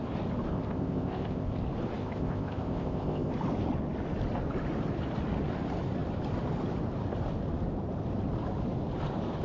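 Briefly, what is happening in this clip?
Strong wind buffeting the microphone over the steady wash of ocean surf.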